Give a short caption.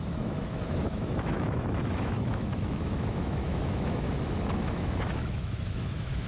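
Heavy wind buffeting on the microphone and rushing water from a Robalo 222 center-console boat running at speed, with the hum of its 200 hp outboard faintly underneath. The mix shifts a few times as the camera mount changes.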